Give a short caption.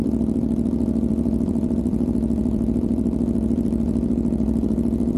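Aprilia RSV4 1100 Factory V4 engine through a Racefit exhaust. It runs steadily at low speed with wind noise.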